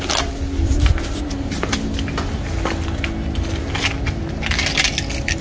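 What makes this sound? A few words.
metal clinking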